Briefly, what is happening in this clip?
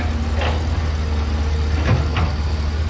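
Caterpillar 320D hydraulic excavator's diesel engine running steadily while it digs and swings, its note shifting as the load on the hydraulics changes.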